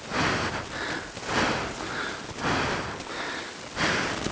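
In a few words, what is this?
breathing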